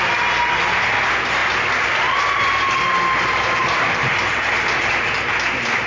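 Small audience applauding at the end of a figure skating program, the clapping slowly dying down.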